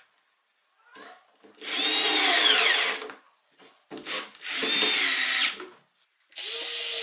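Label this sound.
drill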